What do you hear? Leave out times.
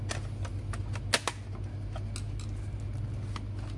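Scattered sharp clicks and taps as a laptop's plastic bottom access cover is set in place and its small screws are turned in with a hand screwdriver, over a steady low hum.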